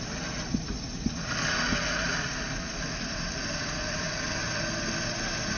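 Engine of a UAZ off-roader stuck in a creek, running steadily and getting louder about a second in as it is pushed to drive out.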